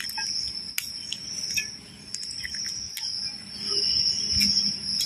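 Crickets trilling in a steady, high-pitched chorus that does not break, with a few light clicks and taps now and then.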